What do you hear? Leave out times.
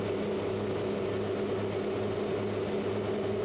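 A small passenger ferry's engine runs steadily under way, heard from the open deck.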